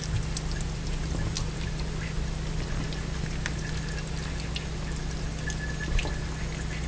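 Tap water running and dripping as wet sphagnum moss is worked off an orchid's roots by hand, with scattered small drips and clicks throughout.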